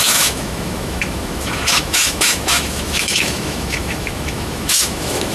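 STP carburettor cleaner sprayed from an aerosol can in one burst of just under a second, then short scattered rustles and rubs of hands in thin plastic gloves handling the parts.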